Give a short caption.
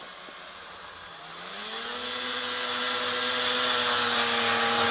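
Small off-road vehicle engine approaching across open ground.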